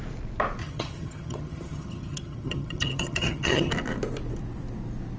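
Scattered small metallic clicks and clinks of a screwdriver working against the steel parts of a 1920s Monroe mechanical calculator's mechanism, prying at a tight-fitting part. The loudest clink comes about three and a half seconds in.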